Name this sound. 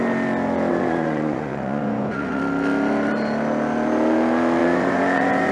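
race car engine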